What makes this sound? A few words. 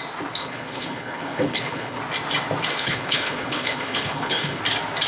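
vegetable peeler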